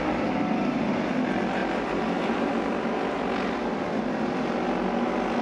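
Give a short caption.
Japanese auto race motorcycles racing around an asphalt oval, their engines running together in a loud, steady sound.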